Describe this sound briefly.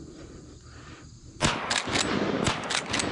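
A volley of shotgun shots at passing doves.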